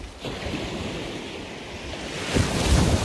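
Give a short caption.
Small waves breaking and washing up a sandy shore, swelling and ebbing.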